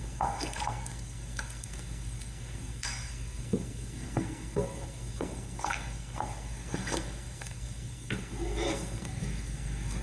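Hands handling a Sphero BB-8 toy and its cardboard packaging: scattered light clicks and taps of plastic and card, with a short rustle about nine seconds in.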